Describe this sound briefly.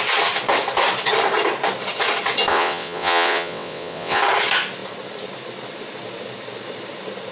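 Metal kitchenware clattering and clinking off-screen.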